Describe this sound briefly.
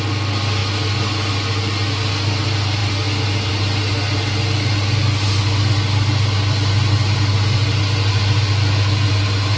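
Fish heads sizzling in hot oil in a wok, over a steady low hum.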